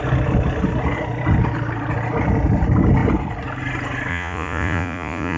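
ATV engine running as the quad bike is ridden, a steady low hum under uneven rumble, easing off and quieter from about three and a half seconds in.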